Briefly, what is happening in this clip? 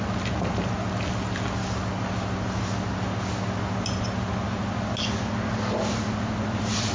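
Eating sounds: a fork and spoon scraping and clicking against a plate.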